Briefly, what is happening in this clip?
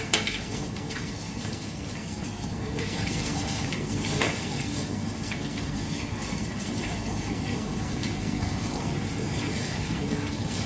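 Water spraying from a garden hose onto the walls and paving, a steady hiss with a few sharp knocks.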